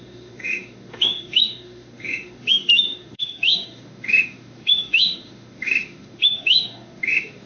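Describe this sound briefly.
Caged ruby-throated bulbul (kutilang emas) singing: bursts of short, clear, rapidly repeated whistled notes.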